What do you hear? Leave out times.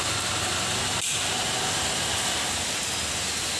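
Steady hiss of heavy rain.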